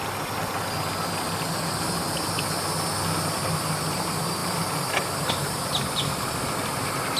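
An engine idling with a steady low hum. From about four and a half seconds in, several short, high, quickly falling chirps sound over it.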